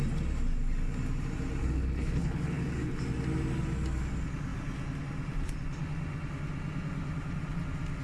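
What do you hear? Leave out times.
Solaris Urbino 18 articulated city bus under way, its diesel engine driving through a Voith automatic gearbox, heard from on board.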